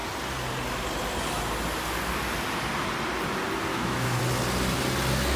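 Street traffic noise, with a car's engine rumble growing louder over the last couple of seconds as it comes close.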